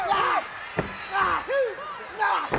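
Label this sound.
wrestling ring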